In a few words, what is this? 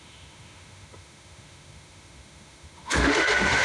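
engine starter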